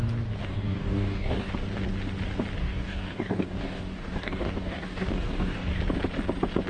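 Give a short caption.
Bicycle tyres rolling over a grit-strewn path with wind on the microphone, heard as a continuous rushing noise full of small crackles.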